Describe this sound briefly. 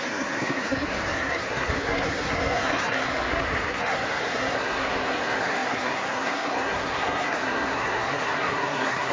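Small Bambino-class racing kart engines running around the track as a pack, their pitch rising and falling as they accelerate and brake, over a steady wash of background noise.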